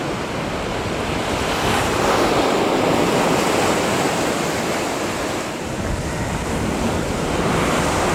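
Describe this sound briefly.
Rough sea: waves breaking and churning, a steady rush of surf that swells louder several times.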